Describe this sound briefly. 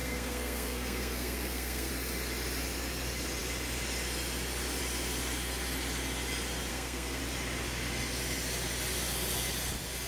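Aircraft ground power unit running steadily: a constant low hum with a few steady higher tones over it.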